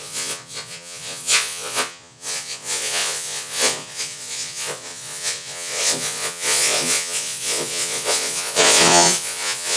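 Plastic mailer bag crinkling and crackling as it is handled and pulled at to open it, with a louder ripping burst about eight and a half seconds in.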